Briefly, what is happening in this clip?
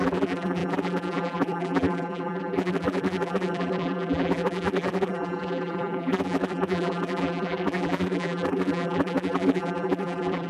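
Professional aerial fireworks display.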